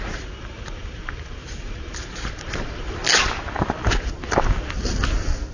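Footsteps on a grassy dirt path through brush, with light rustling and small knocks, and one sharp, loud crack about halfway through.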